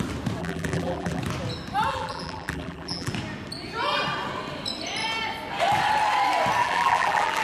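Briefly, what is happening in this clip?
Basketball bouncing and sharp knocks on a hardwood gym floor during play, with players' and spectators' voices echoing in the hall.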